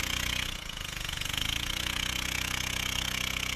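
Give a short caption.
Engine of a narrow motorized river boat running steadily at speed, with water rushing and spraying past the hull.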